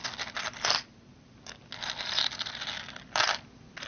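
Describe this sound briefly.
Seashells handled close to the microphone: sharp clicks and taps as shells knock together, between stretches of scratchy rubbing and scraping.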